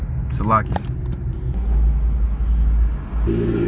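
Steady low rumble like a running car, with a humming drone of a few steady tones joining in near the end.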